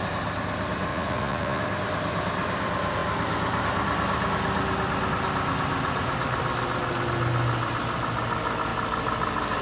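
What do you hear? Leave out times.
Scania R520 truck's V8 diesel engine running as the tractor unit moves slowly with its tipper trailer, its pitch easing down.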